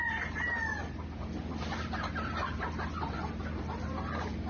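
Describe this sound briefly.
Crated Dekalb Brown laying hens clucking and squawking.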